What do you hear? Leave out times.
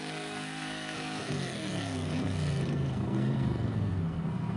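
Ford pickup's engine at full throttle pulling a weight-transfer sled, rising slowly in pitch as it works down the track.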